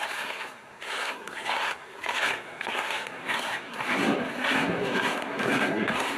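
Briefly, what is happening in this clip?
A fork stirring chocolate-coated Frosties in a metal tin: repeated crunching, scraping strokes at an uneven pace, the cereal crackling and the fork scraping the metal.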